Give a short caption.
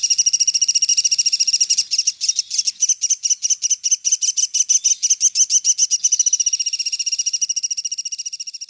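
Sunda pygmy woodpecker calling a rapid, high, chattering trill of many fast notes.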